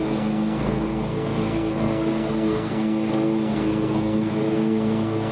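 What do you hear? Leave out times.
Lawn mower engine running steadily.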